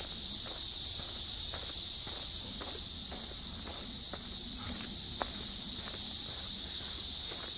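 A loud chorus of 17-year periodical cicadas, a steady high-pitched drone that swells and eases slightly, with soft footsteps on a dirt trail underneath.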